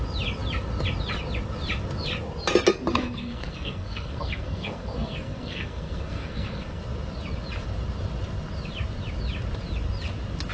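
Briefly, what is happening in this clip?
Pot of shrimp boiling over a crackling wood fire, with scattered clicks and knocks.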